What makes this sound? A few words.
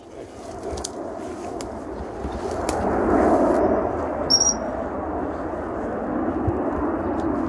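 dog whistle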